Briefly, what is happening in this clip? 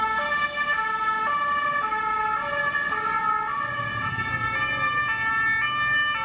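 French police two-tone siren alternating steadily between two notes.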